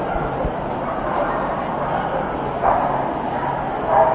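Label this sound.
dog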